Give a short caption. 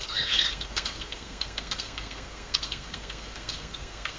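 Computer keyboard being typed on: irregular runs of key clicks as a short line of text is entered.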